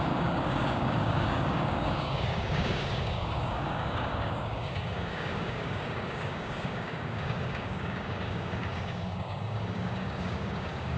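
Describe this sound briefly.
New York City Subway J train running on elevated track, a continuous rumble with wheels clacking over the rail joints as the cars pass.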